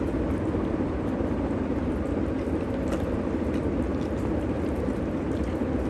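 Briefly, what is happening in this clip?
A Siberian husky eating soft mashed food from a steel bowl and a hand: continuous wet chewing and licking, with faint small clicks now and then.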